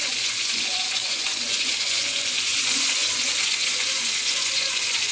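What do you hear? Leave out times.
Chopped onion, garlic, chili and tomato frying in hot oil in an aluminium wok, a steady sizzle as a spatula stirs them.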